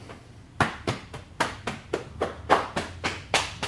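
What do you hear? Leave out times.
Open hands patting the body over cotton clothing in a qigong self-patting routine down the back and legs. A few faint pats and a short lull come first.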